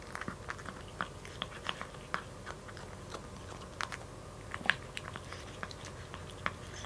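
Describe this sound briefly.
A kitten crunching dry kibble from a plastic bowl: many small crisp crunches.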